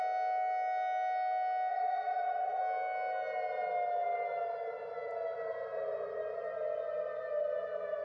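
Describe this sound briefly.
Several outdoor warning sirens sounding at once, among them an Alertronic and a Vortex.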